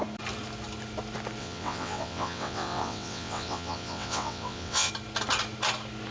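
A flock of chickens clucking with many short calls while they peck at corn. A few sharp clicks or knocks stand out near the end.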